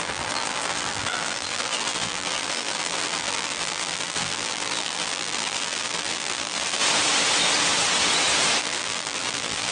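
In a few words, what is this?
outdoor ambience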